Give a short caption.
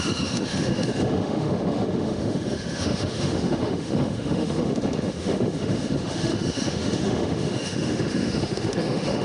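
Align T-Rex 600 nitro RC helicopter's two-stroke glow engine and rotors running in flight.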